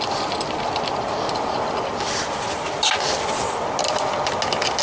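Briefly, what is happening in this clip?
Small wooden and metal parts being handled and fitted together by hand.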